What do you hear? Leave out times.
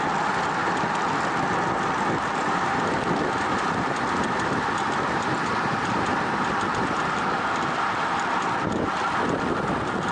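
Steady wind rush over an action camera's microphone on a road bike riding at about 45 km/h in a bunch.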